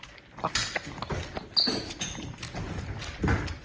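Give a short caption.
Spider monkeys sucking milk from baby bottles.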